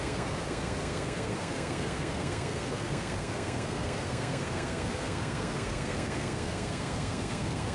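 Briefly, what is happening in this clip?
A small waterfall rushing steadily over rocks: an even, unbroken rush of water.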